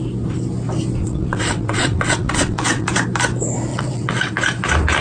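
Quick scraping strokes of a blade or abrasive on a seasoned ash wood spoon, several a second, with a few louder strokes near the end.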